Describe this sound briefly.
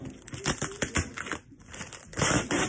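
Packing tape and cardboard of a shipping package being picked at and pulled: irregular crinkling and tearing, the tape hard to get open.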